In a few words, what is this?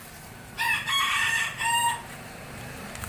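rooster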